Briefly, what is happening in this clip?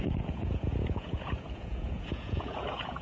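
Wading steps in shallow water over a cobble riverbed.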